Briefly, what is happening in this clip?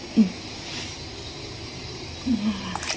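Water trickling steadily while diced eggplant is rinsed in a steel bowl.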